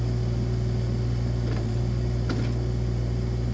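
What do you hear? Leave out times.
2018 ASV RT30 compact track loader's 32 hp diesel engine running steadily, with a few light clanks.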